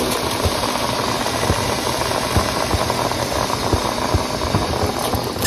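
Water simmering faintly in a pot where artichokes are steaming in a steamer basket, with small irregular pops.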